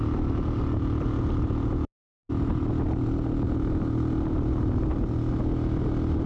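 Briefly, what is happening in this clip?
A motor vehicle on the move: steady engine hum with road noise.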